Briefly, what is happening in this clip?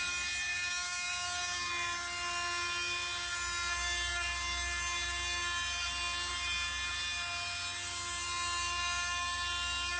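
A power tool's motor running steadily at a constant high whine.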